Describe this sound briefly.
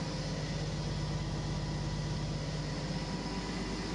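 2016 Paccar MX13 inline-six diesel engine being started on a run stand.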